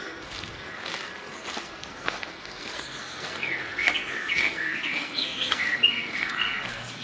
Soundscapes > Nature
📍 City Park, Rawa Mazowiecka 🔊 Peaceful Bird Chorus & Nature Walk 🌍 Poland
🎙️ Details: A unique recording of serene bird songs and natural ambience captured in City Park, Rawa Mazowiecka. This gentle soundscape takes you on a peaceful stroll through one of Poland's charming municipal parks, where local birds create a beautiful natural symphony among the trees and pathways.